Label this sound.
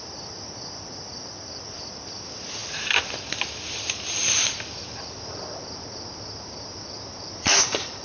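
air rifle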